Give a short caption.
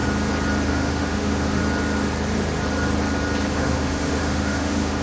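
Steady drone of a running engine-driven carpet-cleaning machine, a low hum with a thin constant whine on top.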